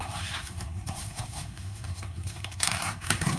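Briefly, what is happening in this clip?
Picture-book page being turned by hand.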